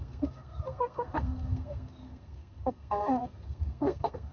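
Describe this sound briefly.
Barred Plymouth Rock hens clucking while feeding on cracked corn: scattered short clucks.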